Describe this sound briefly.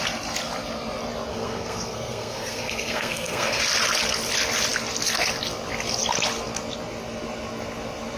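Hands splashing and sloshing in shallow muddy water while groping for fish, in two longer spells with a few single sharp splashes between, over a faint steady hum.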